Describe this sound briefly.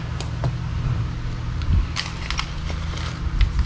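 Small clear plastic parts bags crinkling as they are handled and opened, with scattered sharp clicks from the small parts inside, over a steady low hum.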